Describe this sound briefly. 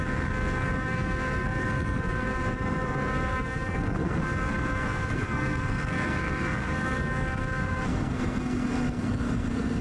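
Yamaha XJ6 inline-four motorcycle ridden at high highway speed: loud, steady wind rush over the engine's drone.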